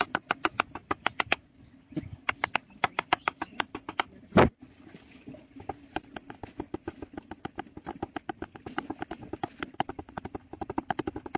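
A metal punch struck in quick, light taps, several a second, stippling a dotted texture into the centre of a carved wooden flower. There is one much louder knock about four seconds in, and the tapping stops near the end.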